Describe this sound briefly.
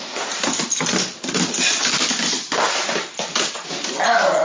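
Italian greyhound's paws and claws scuffing and thudding on a vinyl exercise mat and wood floor as it jumps and bounds about.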